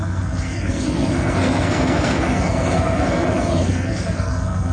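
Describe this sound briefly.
An engine running steadily, a low even drone that holds the same pitch throughout.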